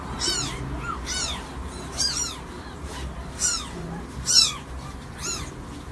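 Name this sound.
cat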